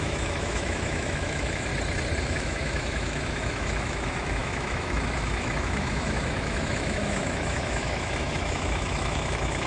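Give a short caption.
Scania R520 tractor unit's V8 diesel engine idling steadily, with a low, even rumble.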